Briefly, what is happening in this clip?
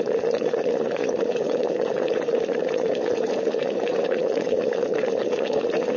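Hot liquid bubbling steadily with a dense crackle.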